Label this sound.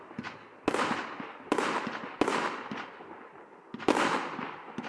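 fireworks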